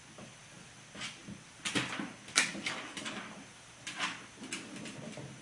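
A puppy batting an ice cube around on a hardwood floor: irregular sharp clicks and taps of claws and the skidding ice cube striking the wood, coming in quick clusters from about one and a half seconds in.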